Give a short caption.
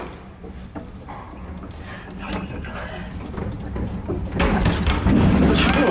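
Old gated traction elevator: a steady low hum from the car in the shaft, with clunks and rattles as the car's folding steel-bar gate is unlatched and slid open and the landing door is swung open.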